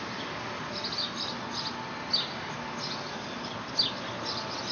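Small birds chirping: short, high notes, several of them sliding down in pitch, repeated every second or so over a steady low outdoor rumble.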